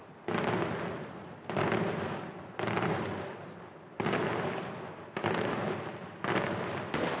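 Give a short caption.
Daytime aerial fireworks.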